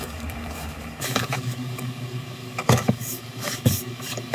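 Small clicks and rustles of a knife and trimmed canvas being handled on a cutting mat, with one sharp knock about three seconds in and a few lighter taps near the end.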